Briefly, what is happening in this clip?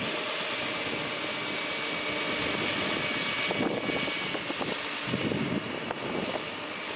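International DT466 7.6 L inline-six turbo diesel engine of a bucket truck running steadily.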